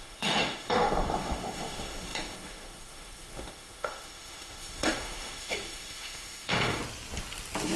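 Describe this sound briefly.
Shrimp sautéing in butter in a frying pan, with a steady sizzle as a wooden spatula stirs them. Several sharp knocks of utensils and dishes against the pan and counter break in.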